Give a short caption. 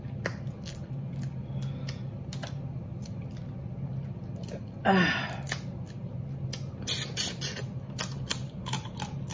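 Close-up eating sounds of a seafood boil: shellfish shells being cracked and picked with the fingers.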